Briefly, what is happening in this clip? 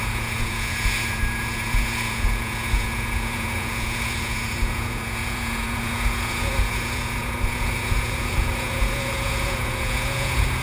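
Fast rescue boat's engine running steadily at speed.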